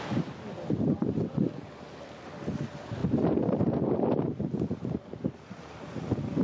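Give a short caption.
Wind buffeting the microphone in uneven gusts over the wash of small waves on a sandy shore.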